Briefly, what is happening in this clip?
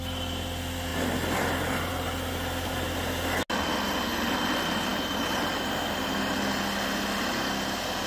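Compact track loader's diesel engine running steadily, with a few clanks of sheet metal being handled.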